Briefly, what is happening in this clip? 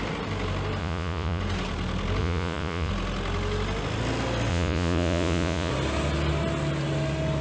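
Diesel engine of a Manitou Maniscopic telehandler running close by, its pitch rising and falling again and again as it revs up and down under load while working.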